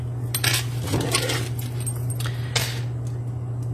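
Small craft scissors trimming a paper piece: a few short metallic snips and clicks, spaced about a second apart, over a steady low hum.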